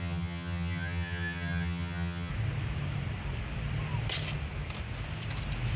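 Outdoor background of a steady low rumble with a few faint chirps, broken about four and a half seconds in by one sharp crack, then a few fainter clicks.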